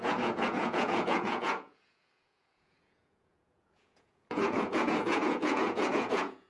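A hand tool scraped hard and rapidly back and forth across a textured Titan protective coating in two bursts of about two seconds each, with a pause between: a scratch test of the week-cured coating.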